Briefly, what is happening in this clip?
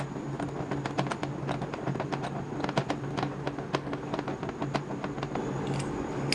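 Steel parts of a small homemade clamp clicking and knocking together as they are handled and fitted: an irregular string of sharp light clicks.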